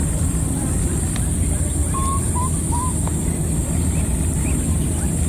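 Three short chirping calls in quick succession about halfway through, over a steady low rumble.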